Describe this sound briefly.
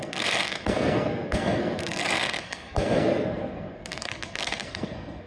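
Aerial fireworks going off: a string of sharp bangs from bursting shells with crackling and hissing between them.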